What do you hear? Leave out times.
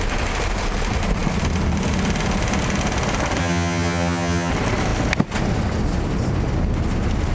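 Inside the cabin of an Emirates Airbus A380 on its takeoff roll: a loud, steady rumble from the runway and the Engine Alliance GP7200 engines at takeoff thrust.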